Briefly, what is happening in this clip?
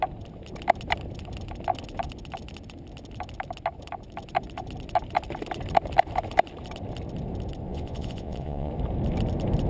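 Low rumble of wind and movement on a camera travelling along a dirt trail, swelling and easing.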